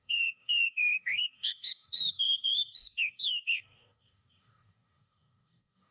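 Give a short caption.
Male Oriental magpie-robin singing.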